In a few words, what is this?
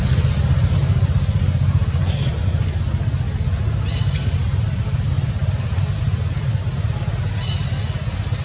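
vehicle engine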